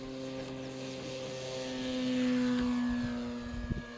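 Pilatus PC-21 RC model's Scorpion S4035-250 brushless electric motor turning an APC 17x12 propeller through the takeoff run and lift-off: a steady propeller hum that grows louder as the model passes close, loudest about halfway, then eases as it climbs away. A short knock near the end.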